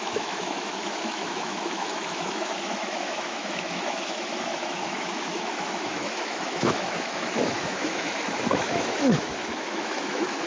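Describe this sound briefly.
Rocky forest stream flowing over stones, a steady rush of water.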